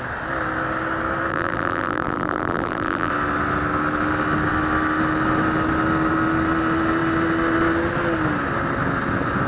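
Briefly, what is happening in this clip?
Honda CG125's single-cylinder engine running at motorway speed under a heavy rush of wind and rain noise. The engine note dips and recovers a few times.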